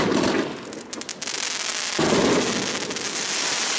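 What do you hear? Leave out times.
Aerial fireworks display.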